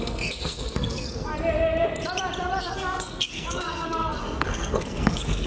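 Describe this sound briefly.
Basketball players calling and shouting to one another, their voices echoing in a large gymnasium, with basketballs bouncing on the hardwood court.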